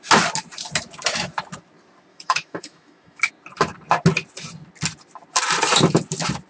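Plastic case of a small computer UPS being handled and its cover worked open: irregular clicks, knocks and scraping of plastic, with a longer scraping rattle about five and a half seconds in.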